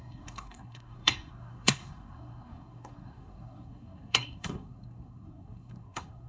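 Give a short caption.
Metal spoon clinking against a stainless steel pot while tomatoes are scooped out of water, with wet dripping sounds between the sharp clinks, over a low steady hum.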